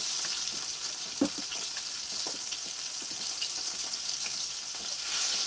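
Crucian carp frying in hot oil in a pan, a steady high sizzle. There is a sharp knock about a second in and a few small clicks, and the sizzle grows louder near the end.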